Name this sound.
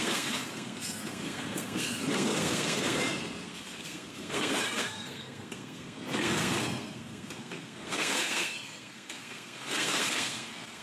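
freight train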